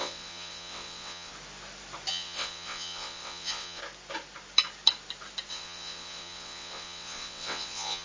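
Metal fork and spoon clinking and scraping against a ceramic bowl while scooping food: a string of light, irregular ticks, with a few ringing clinks and two sharp, louder ones about halfway through.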